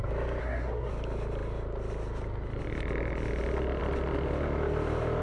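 Small motorcycle engine running at steady throttle, getting louder a fraction of a second in and holding an even pitch.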